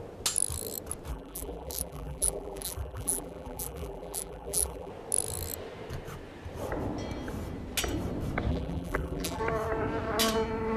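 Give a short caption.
Quick, irregular scratching and clicking of a scalpel scraping plaster off a wall.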